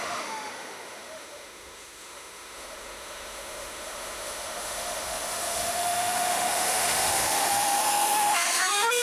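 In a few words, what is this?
vehicle horn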